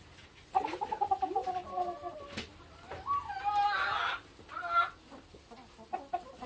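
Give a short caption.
Domestic chickens, a flock of hens, clucking and calling in short wavering phrases on and off.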